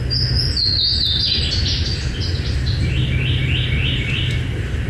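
A songbird singing in woodland: a bright run of notes sliding down in pitch, then about five short, quick downslurred notes, over faint steady background noise.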